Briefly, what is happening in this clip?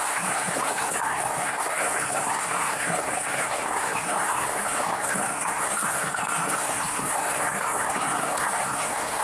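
Shallow mountain stream running over boulders, a small cascade splashing and trickling steadily into a rocky pool, with a few brief louder splashes.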